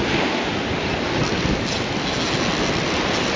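Ocean surf breaking and washing up the beach, with wind rushing over the microphone: a steady, even rush of noise.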